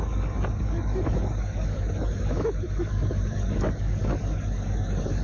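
Motorboat engine running steadily under way, with the rush of its wake and wind buffeting the microphone.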